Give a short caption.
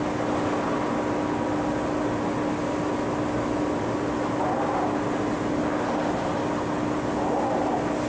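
Steady drone of a Pullmax 440-ton CNC hydraulic press brake running, its hydraulic system under power.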